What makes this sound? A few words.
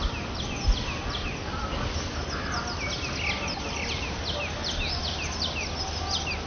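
bird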